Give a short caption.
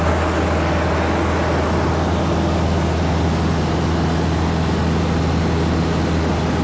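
Piper PA-18 Super Cub's piston engine and propeller droning steadily in flight, heard from inside the cabin.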